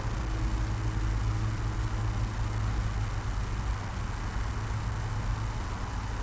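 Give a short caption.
Open-air ambience at a cricket ground: a steady low rumble with faint, indistinct voices in the distance.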